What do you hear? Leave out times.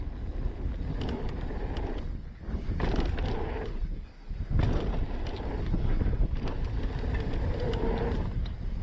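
Downhill mountain bike riding fast down a dirt and gravel trail: steady tyre rumble and crunch with the bike rattling, and wind on the microphone. The noise drops away for a moment several times.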